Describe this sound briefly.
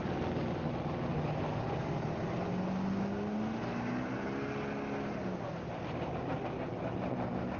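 Pickup truck engines revving under load while driving through deep mud, the pitch rising and falling with the throttle.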